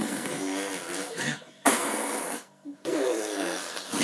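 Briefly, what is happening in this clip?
A man and a toddler blowing raspberries with their lips: several long buzzing raspberries one after another, with short pauses between.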